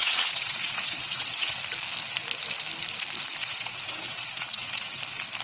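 Chopped garlic and green chillies dropped into hot oil in a wok: a sudden loud sizzle that settles into steady frying with fine crackles.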